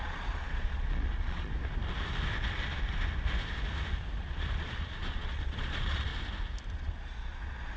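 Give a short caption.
Wind rushing over the microphone of a camera riding on a moving road bike, with a low rumble from the tyres on asphalt.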